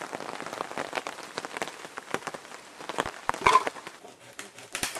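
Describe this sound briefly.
Heavy rain pattering densely on leaves and rain gear.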